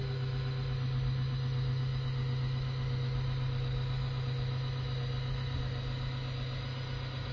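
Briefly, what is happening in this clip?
Ultraflex electro-mechanical hatch lifter (electric ram) running steadily with a continuous motor hum and whine as it slowly raises the boat's engine hatch.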